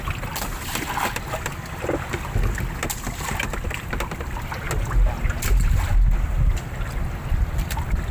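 Small boat on rough sea: wind on the microphone over a steady wash of water noise, broken by frequent sharp knocks and splashes. A low rumble swells a little past the middle.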